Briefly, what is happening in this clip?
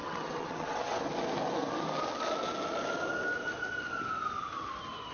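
An emergency vehicle siren wails.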